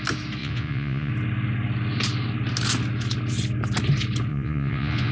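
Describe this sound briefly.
A steady low hum, with a few light clicks over it.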